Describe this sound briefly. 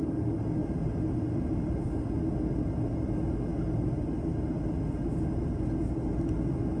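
Steady cabin noise inside a Boeing 737-800 airliner on approach: an even rush of airflow over the fuselage blended with the drone of its CFM56-7B turbofan engines, holding constant without change.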